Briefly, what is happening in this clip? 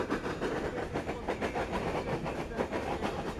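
Empty coal gondola cars of a freight train rolling past, with a steady rumble and wheels clicking over the rail joints.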